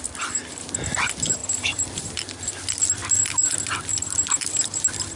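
Dogs excitedly greeting and moving about on their leashes, with collar tags and leash hardware jingling and scattered sharp clicks.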